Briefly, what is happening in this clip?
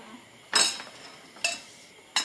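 Metal spoons and stainless-steel chopsticks clinking against ceramic plates and bowls as food is served and eaten, about eight sharp, ringing clinks.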